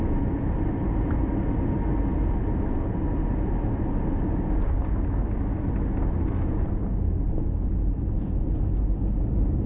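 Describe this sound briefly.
Airbus A321 cabin noise while rolling on the runway after landing: a steady rumble from the wheels and engines.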